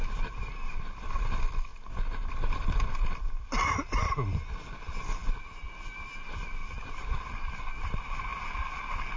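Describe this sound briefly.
Mountain bike descending a dirt forest trail: constant tyre and trail rumble with wind on the microphone, over a steady high-pitched whine.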